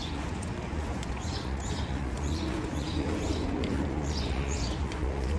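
Footsteps on a concrete sidewalk: shoes scuffing in a steady walking rhythm of about two steps a second, over a steady low rumble.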